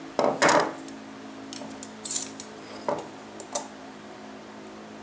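A turned wooden cylinder and a steel combination square being handled and set down on a cast-iron table saw top: two loud knocks about half a second in, then a few lighter clicks and a short scrape as the square is positioned against the cylinder, over a steady low hum.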